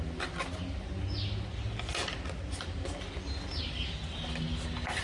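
Soft paper handling as a handmade journal's thick, collaged pages are touched and turned, with a few light taps and one sharper click about two seconds in, over a faint low hum.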